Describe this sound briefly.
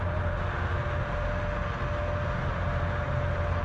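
Dualtron Thunder electric scooter riding steadily on asphalt: a continuous low rumble of tyre and road noise with a steady, even-pitched whine from its hub motor.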